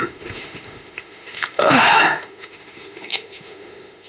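Small clicks and creaks of a plastic Masters of the Universe Origins Hordak action figure's joints as it is handled and bent into a pose, with one louder, breathy rush of noise about two seconds in.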